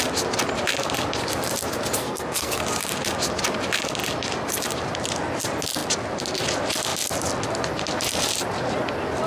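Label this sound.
water tap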